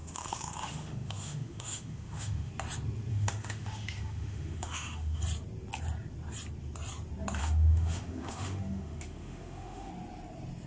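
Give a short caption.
Metal spoon stirring thick, wet slime in a glass dish, clinking and scraping against the glass in many small ticks.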